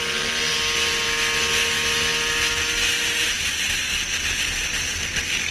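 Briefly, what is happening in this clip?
Racing scooter engine at full throttle.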